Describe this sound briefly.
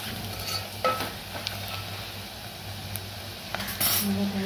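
Spices being stirred into sizzling oil and fried onion in an aluminium pot, the stirring spoon scraping and clinking against the pot's sides. There are a few sharp clinks.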